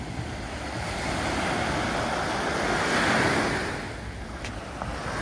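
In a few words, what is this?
sea waves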